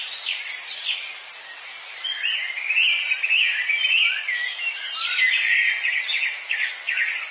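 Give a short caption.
Birds chirping and calling in quick clusters of short notes, again and again, over a steady faint high hiss.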